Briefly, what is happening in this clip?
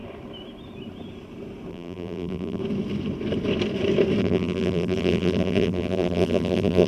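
Audi Q7 SUV crawling over gravel and loose rocks, its tyres crunching and crackling on the stones over the running engine.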